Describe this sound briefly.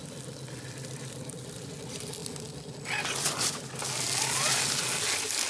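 Electric motor and gears of a Roc Hobby Willys jeep RC crawler whining steadily as it creeps down a rock ledge.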